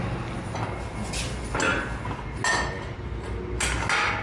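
Steel parts of a multi-station home gym's weight stack, its chrome guide rods and a plate on them, clanking against each other as they are handled and set on the base frame. About five sharp metallic clanks, the two loudest a little past halfway and near the end.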